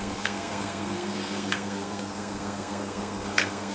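A few sharp, irregularly spaced small clicks, about five in all with the loudest near the end, over a steady low electrical hum.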